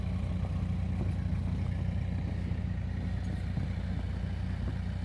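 Vehicle engine idling steadily, a low even hum with no change in speed.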